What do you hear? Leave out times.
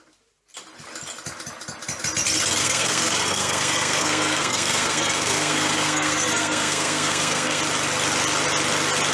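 Trimtech push mower's 140cc TORX XT140A single-cylinder four-stroke engine pull-started cold on full choke.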